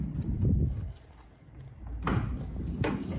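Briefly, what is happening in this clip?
Rear cargo doors of a Renault Master van being unlatched and swung open.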